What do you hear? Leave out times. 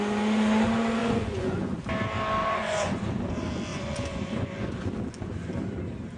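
Rally car engines on a gravel special stage, held at high revs and rising and falling in pitch through gear changes as the cars come through.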